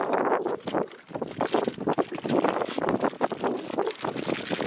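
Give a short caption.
Wind buffeting the microphone, with a plastic bag rustling and crinkling as hands press an oily chum ball out of it into a mesh chum bag.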